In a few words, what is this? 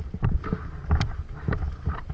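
knocks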